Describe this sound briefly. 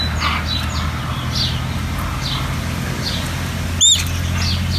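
A young macaque screaming in a tantrum.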